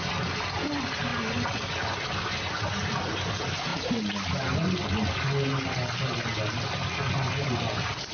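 Spring water pouring from a bamboo pipe spout and splashing onto rock, a steady continuous rush.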